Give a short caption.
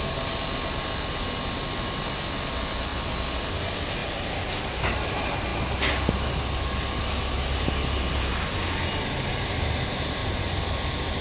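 Electric motor driving a vane pump under test, running steadily with an even mechanical hum and hiss.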